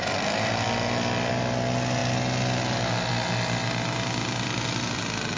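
Lazair ultralight's twin engines running at full power on the takeoff roll, a steady engine drone that grows louder about half a second in and eases a little near the end as the aircraft moves away.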